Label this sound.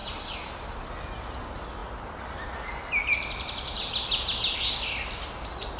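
bird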